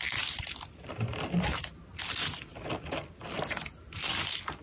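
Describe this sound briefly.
Hands crushing a cracked, dried crust of clay, which gives off many small crackles and crunches.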